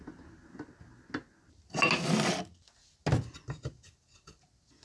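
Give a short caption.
Carbon-steel sashimi knife being worked by hand: scattered metal clicks and scrapes, two longer rasping strokes.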